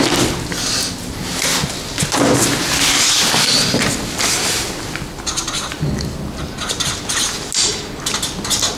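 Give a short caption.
Scattered rustling and small clicks and knocks of objects being handled at a desk.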